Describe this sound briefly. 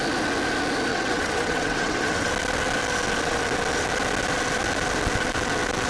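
RC Avanti model jet's power unit running steadily in flight, heard from the onboard camera as a steady whine with air rush, its pitch dipping and shifting a little now and then as the throttle changes.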